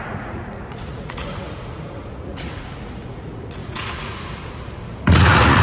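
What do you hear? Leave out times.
Honour guard drill strikes on the hall's stone floor: a few sharp hits.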